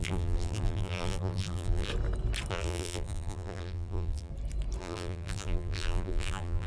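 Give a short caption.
Close-miked chewing and wet mouth smacks of someone eating tilapia curry with rice, in a run of irregular clicks, along with fingers mixing rice into the curry gravy on the plate.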